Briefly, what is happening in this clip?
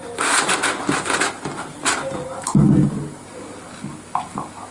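A borzoi eating from a small food box.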